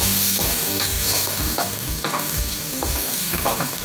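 Garlic and chili sizzling in hot oil in a steel wok, with a wooden spatula scraping and knocking against the wok at irregular moments as they are stir-fried.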